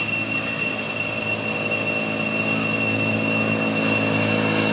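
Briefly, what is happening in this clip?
Steady, high-pitched insect drone, cicadas, over a rumble of outdoor background noise.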